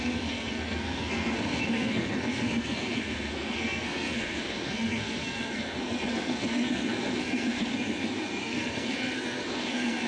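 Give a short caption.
A long train passing close by at speed.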